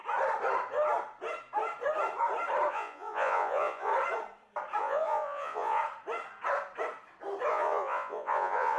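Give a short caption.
Dogs barking and yipping in quick, crowded calls with short breaks, starting suddenly.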